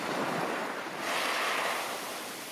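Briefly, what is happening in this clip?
Sea waves breaking and washing up on a black volcanic pebble beach, in about five surges that swell and fade.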